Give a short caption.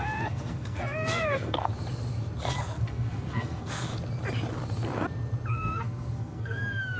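Dog whining in high-pitched cries during whelping.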